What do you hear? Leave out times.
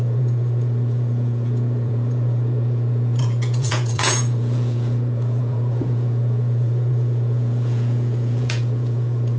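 Steady hum of an industrial sewing machine's motor running without stitching.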